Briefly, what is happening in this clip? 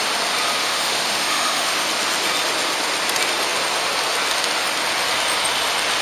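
Märklin HO model train running along the track, heard from a camera riding on it: a steady, even rushing hiss of the wheels and running gear on the rails.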